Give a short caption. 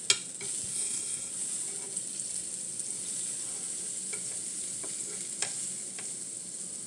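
Mini pancake batter sizzling on a hot flat-top griddle.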